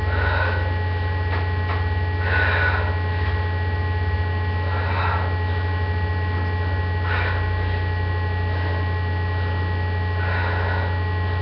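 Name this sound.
mains hum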